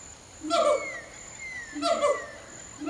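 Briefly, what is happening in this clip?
Wild animal calls.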